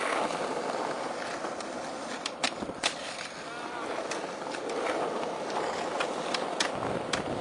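Skateboard wheels rolling over rough asphalt, a steady rumble, with a few sharp clicks and knocks along the way as the skater pushes.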